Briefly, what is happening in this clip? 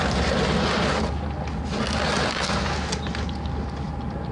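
Tabby mother cat and kittens lapping milk together from a small dish.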